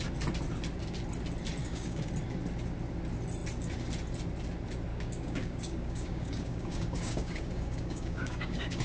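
Puppies playing and scampering on a hard vinyl floor: many quick, irregular clicks and patters of claws, over a steady low hum.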